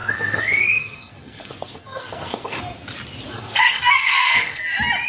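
Rooster crowing twice: a rising crow about a second long near the start, then a louder, fuller crow about three and a half seconds in that drops in pitch at the end.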